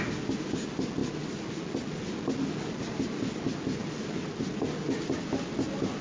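Dry-erase marker writing on a whiteboard: a faint, irregular run of short taps and strokes as single letters are written one after another.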